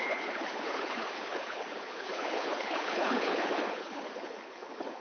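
Soft wash of water like waves or a stream, swelling about three seconds in and then fading away. A single chime tone rings out in the first second.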